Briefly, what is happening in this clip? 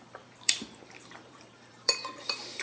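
Metal spoon clinking against ceramic bowls during a meal: several separate clinks, two of them ringing briefly.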